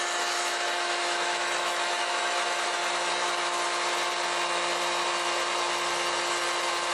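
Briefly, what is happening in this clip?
Porter-Cable router with a bearing-guided flush-trim bit running steadily as it trims the overhanging hardboard edge of the table top.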